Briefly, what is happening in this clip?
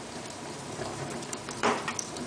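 Wood fire burning in an open fireplace, crackling with irregular sharp pops over a low steady hiss of flame. Two pops stand out as much louder than the rest.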